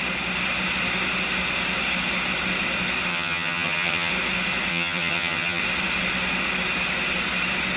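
Tool and cutter grinder running with a carbide lathe tool held by hand against its diamond wheel, a dust vacuum running alongside: a steady machine drone and hiss.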